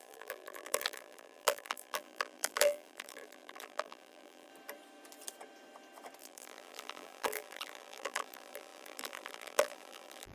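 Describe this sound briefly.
Irregular metallic clanks, taps and scrapes from a steel pry bar levering on a car's rear suspension to work an old coil spring out of its seat, with a few louder knocks.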